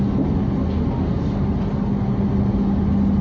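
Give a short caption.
Passenger train running at speed, heard from inside an executive-class coach.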